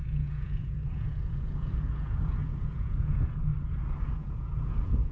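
Wind buffeting the microphone: a steady low rumble that rises and falls.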